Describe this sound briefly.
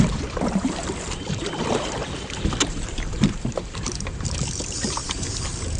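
A plastic sit-on-top kayak being paddled: paddle strokes through the water, with scattered knocks and thumps.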